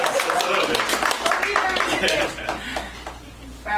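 Scattered clapping from a small audience, with voices mixed in, thinning out and dying away about two and a half seconds in.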